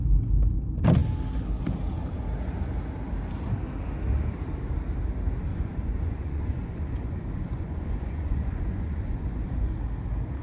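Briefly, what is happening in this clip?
Car moving slowly, a steady low engine and tyre rumble heard from inside the cabin.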